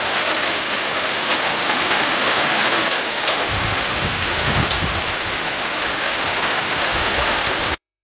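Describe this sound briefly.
Heavy rain mixed with hail falling steadily on grass and leaves, a dense hiss of countless small impacts.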